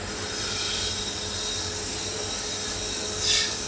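Hot air rework station blowing a steady hiss of hot air onto a MacBook Air logic board to desolder a shorted capacitor, with a brief louder high hiss about three and a half seconds in.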